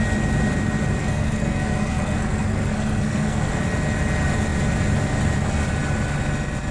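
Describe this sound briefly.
Medical helicopter's turbine engine and rotor heard from inside the cabin: a loud steady drone with a high turbine whine, as the helicopter lifts off.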